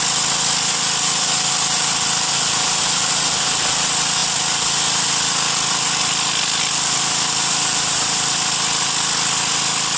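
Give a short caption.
Troy-Bilt 2200 psi gas pressure washer running steadily, its oscillating-tip water jet hissing against the concrete sidewalk.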